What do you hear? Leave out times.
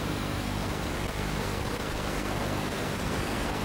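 Loud steady static hiss from the analog FPV video link's audio channel as recorded by the goggles' DVR, with a faint low hum underneath.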